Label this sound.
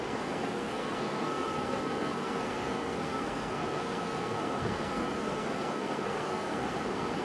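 fan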